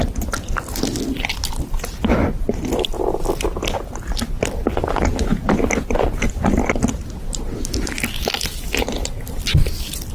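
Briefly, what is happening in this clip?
Close-miked eating: biting and chewing of soft white desserts, with small sharp clicks and wet mouth sounds.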